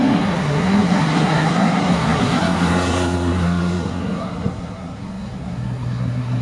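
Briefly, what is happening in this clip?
Fire truck diesel engines. First a steady engine hum with a few short horn toots. After a cut, a fire engine's diesel accelerates hard.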